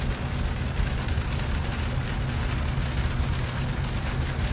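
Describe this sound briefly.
Rain falling on a moving car's windshield and body, heard from inside the cabin over a steady low drone of engine and tyres on the wet road.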